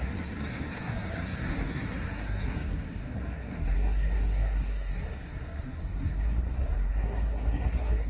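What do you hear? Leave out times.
Motor vehicle noise: a steady low rumble of engine and road with swells in loudness, and a few faint whines over it.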